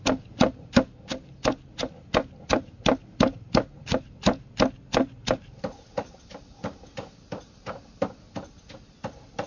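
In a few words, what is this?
saw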